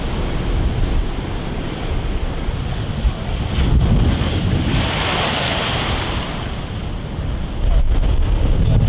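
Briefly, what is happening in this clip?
Rough sea surf surging and breaking against a concrete seawall, with wind buffeting the microphone as a low rumble.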